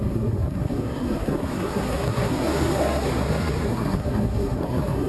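Wind rushing and buffeting over the microphone of a camera on a moving bicycle, with a car's tyres and engine swelling as it overtakes about two and a half seconds in.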